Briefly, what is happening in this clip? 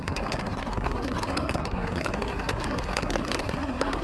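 Steady wind noise buffeting the microphone of a camera on a mountain bike riding a gravel track, mixed with the tyres on the gravel.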